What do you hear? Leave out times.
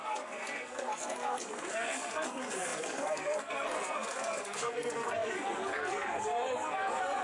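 Crowd chatter at a football pitch: many voices talking and calling out over one another, none clear.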